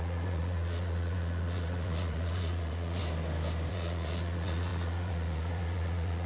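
Honda four-stroke outboard motor running steadily at trolling speed, a loud, even low drone. A few faint ticks sound in the middle.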